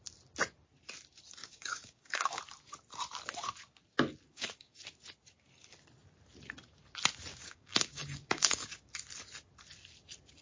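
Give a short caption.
Glossy slime squeezed and stretched by hand, giving clusters of sticky, wet clicks and pops.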